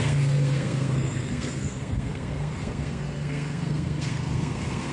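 A motor vehicle engine running nearby on a city street, a steady low hum that is loudest in the first second and then fades, over general traffic noise.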